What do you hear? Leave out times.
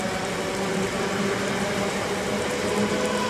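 South Western Railway Class 458 electric multiple unit accelerating away.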